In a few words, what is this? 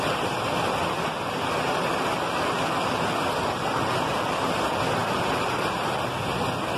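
rain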